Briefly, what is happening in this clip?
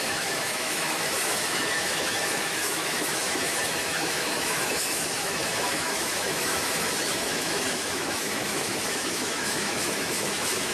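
Freight train of open-top steel hopper cars rolling past close by: a steady loud rumble of steel wheels on rail, with a faint clatter as the wheels cross rail joints.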